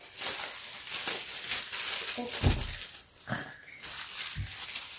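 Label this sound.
wrapping paper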